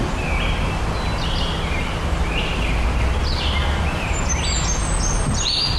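Woodland ambience: several birds chirping and calling over a low steady background rumble, the calls growing busier toward the end.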